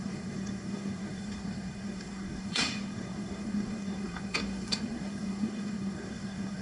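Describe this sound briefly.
Tomato sauce being spread over a pizza crust on a perforated metal pan: scattered soft ticks and taps.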